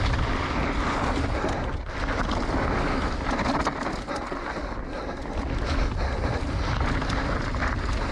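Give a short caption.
Enduro mountain bike descending a dirt and gravel trail at speed: steady wind rush buffeting the camera microphone, with tyre noise over the dirt and rapid small knocks and rattles from the bike over bumps.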